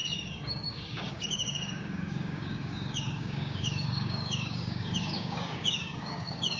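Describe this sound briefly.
Bird calls: a few short trilled phrases.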